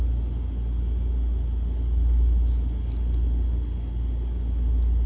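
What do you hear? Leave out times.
Kitten purring close to the microphone: a low, steady rumble that swells and eases with its breathing.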